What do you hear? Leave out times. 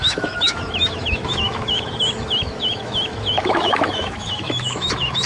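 A brood of ducklings peeping.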